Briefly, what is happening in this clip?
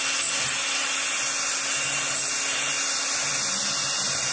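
Electric hand mixer running steadily at constant speed, its twin beaters whisking eggs in a glass bowl until they turn pale.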